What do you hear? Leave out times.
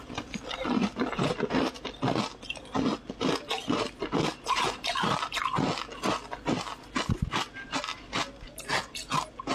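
Close-miked crunching of hard frozen ice chunks being bitten and chewed: rapid, irregular cracking crunches throughout.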